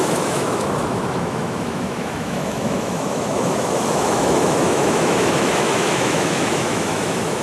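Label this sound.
sea waves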